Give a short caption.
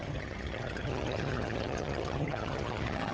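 Small waves washing in over sand at the water's edge, with wind rumbling on the phone's microphone.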